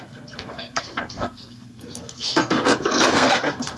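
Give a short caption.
Plastic toy wrestling ring being handled and fitted together: irregular clicks, knocks and clatters of the plastic posts and ring, coming in clusters with quieter gaps between. Indistinct low muttering runs along with the handling.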